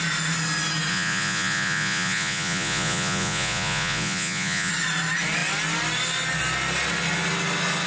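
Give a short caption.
Electric power saw ripping a birch log lengthwise, the blade under heavy load, making the cut smoke. The motor runs steadily, and its whine dips and recovers as the log is pushed through, with a few sharp ticks.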